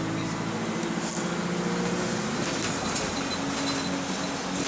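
Alexander Dennis Enviro200 single-deck bus heard from inside the cabin, its diesel engine running with a steady drone whose note drops and changes about halfway through. A short burst of hiss comes near the end.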